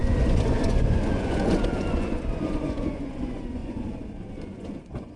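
Electric scooter's drive motor whining and falling steadily in pitch as the scooter slows almost to a stop, with wind and road rumble fading away; a sharp click near the end.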